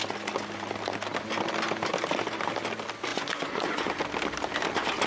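Heavy rain, dense drops pattering and clicking on a hard surface close to the microphone. A low steady hum runs beneath it and stops a little before three and a half seconds in.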